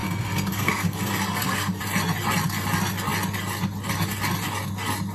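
Metal spoon stirring and scraping against the bottom of a small frying pan, dissolving sugar in water, in a string of light scrapes over a steady low hum.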